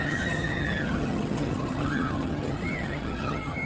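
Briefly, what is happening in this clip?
Steel roller coaster train rumbling along its track, with riders' distant screams rising and falling over it, several times.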